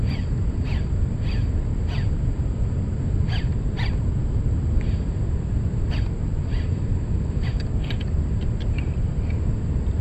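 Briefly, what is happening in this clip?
Outdoor river ambience.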